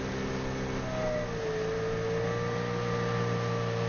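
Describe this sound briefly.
Hidea 9.8 hp outboard motor running.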